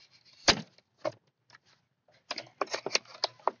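Folding knife cutting open a cardboard-and-plastic blister pack: a sharp snap about three quarters of a second in, then a run of short scratchy cuts and crackles in the second half.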